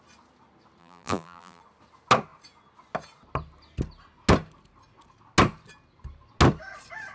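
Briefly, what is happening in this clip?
Meat cleaver chopping raw chicken wings on a wooden chopping block.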